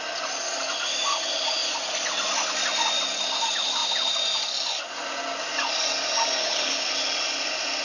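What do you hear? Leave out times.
Bandsaw running steadily, its blade cutting the excess wood off a guitar neck's headstock, louder in several stretches as the blade bites into the wood.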